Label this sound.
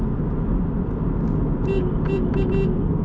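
car engine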